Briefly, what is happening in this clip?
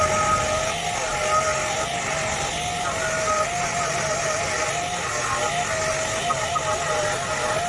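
Angle grinder running with a polishing disc pressed against a stainless steel plate, buffing it. A steady motor whine whose pitch wavers up and down over a hiss of the disc on the metal.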